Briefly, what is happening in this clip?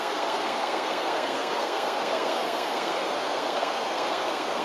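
Steady rushing of a river flowing over a stony bed.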